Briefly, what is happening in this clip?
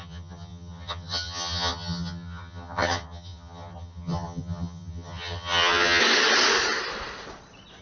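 Carbide-tipped scoring knife drawn along a T-square across HardieBacker fiber-cement board.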